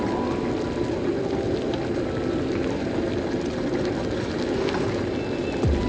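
Pot of water at a rolling boil, bubbling steadily while fresh wakame seaweed is blanched in it. A low steady tone comes in near the end.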